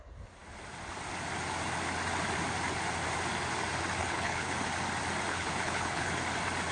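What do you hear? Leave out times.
Shallow stream running over rocks.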